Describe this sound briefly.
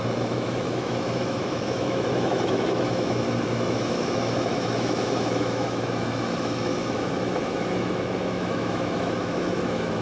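Diesel engines of an articulated dump truck and a crawler bulldozer running under load as they shift spoil, the engine note rising and falling several times as the machines work.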